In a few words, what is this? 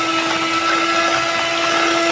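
hand mixer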